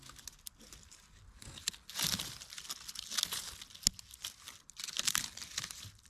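Rustling and crackling of dry leaves and twigs on a forest floor, in irregular bursts, with a sharp snap about three and a half seconds in.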